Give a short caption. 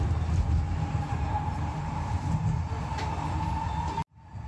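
Steady rumble of a moving vehicle, with a motor whine that slowly rises in pitch and a few scattered clicks.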